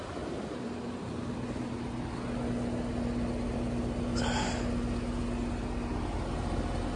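Concord heat pump outdoor unit running in heat mode: a steady hum from the compressor and fan, with a humming tone for most of the time. There is a brief rustle or knock about four and a half seconds in.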